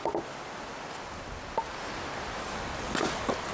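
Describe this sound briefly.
Axe splitting firewood logs on a chopping block: a series of sharp, separate wooden knocks.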